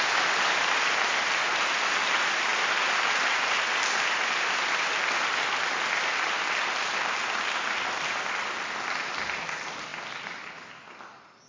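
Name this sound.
audience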